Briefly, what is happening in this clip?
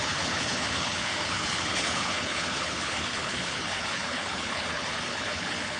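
Steady rumbling noise of a loaded hand-pulled utility cart rolling along a hog-barn walkway.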